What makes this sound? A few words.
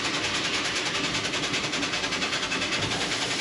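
steam locomotive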